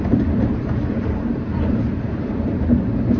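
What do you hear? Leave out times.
Shonan Monorail 5600-series suspended monorail car running, heard from on board. Its motors and rubber-tyred running gear make a steady low rumble as it draws into a station.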